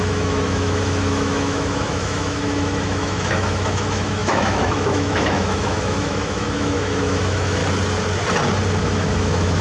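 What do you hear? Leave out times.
CAT 336D2 excavator's diesel engine running steadily under digging load, with scattered cracks and scrapes as the bucket works into rock and broken stone.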